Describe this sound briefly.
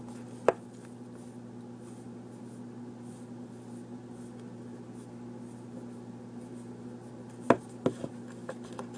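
A teaspoon being filled with cinnamon from its container: quiet rubbing and scraping of handling over a steady low hum.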